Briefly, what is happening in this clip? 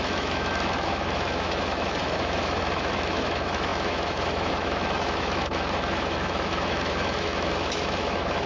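Farm machinery engine running with a steady, even drone.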